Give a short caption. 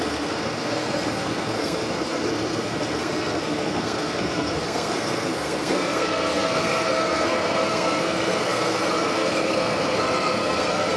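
Milling machine running, its spiral end mill side-milling a hexagon flat on a metal fitting: steady machining noise with a high whine over the motor.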